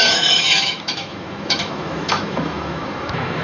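A metal spoon clinks sharply against a stainless steel pot of milk, ringing for about a second, followed by a few faint clinks.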